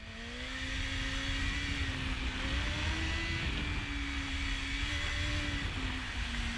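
BMW S 1000 RR inline-four sport-bike engine pulling hard through the bends of a hill climb, heard from onboard. The engine note dips sharply right at the start, then climbs slowly, drops back a little about halfway and eases down near the end as the rider works the throttle. Wind rush buffets the microphone throughout.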